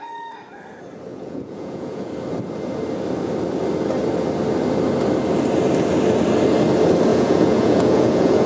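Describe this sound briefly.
Steady drone of aircraft engines and rushing air inside the cabin of a plane in flight.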